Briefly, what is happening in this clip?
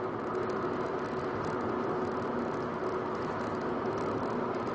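Car interior noise while cruising at steady highway speed: engine and tyre noise with a steady drone.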